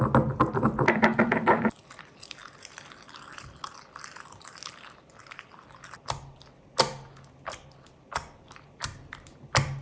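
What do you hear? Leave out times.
Wet slime being mashed with a pestle in a stone mortar.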